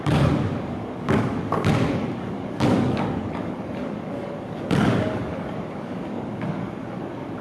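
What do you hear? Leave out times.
Basketball bouncing on a hardwood gym floor: single thuds at uneven intervals, each echoing off the walls.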